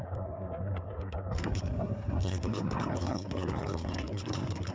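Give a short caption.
Riding a bicycle over pavement: wind buffeting the microphone over a steady low tyre rumble, with many small rattling clicks from the bike.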